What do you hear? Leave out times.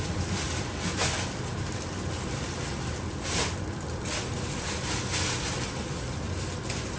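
Sea bass fillets frying in oil in a pan: a steady sizzle with scattered crackling pops.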